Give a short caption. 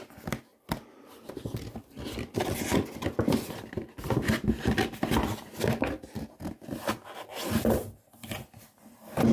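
Paper, card and cellophane-wrapped packaging handled by hand: irregular rustling and crinkling, with scattered taps and knocks as items are picked up and set down on a table.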